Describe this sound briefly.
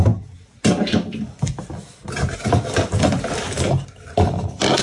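Irregular clatter and rustling of plastic being handled: a pre-workout powder tub, a plastic scoop and a plastic shaker cup knocked and set down.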